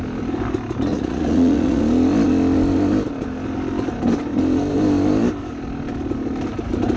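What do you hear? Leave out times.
Dirt bike engine being ridden hard on a trail, revving up and down continuously, with the throttle briefly closing several times before picking up again.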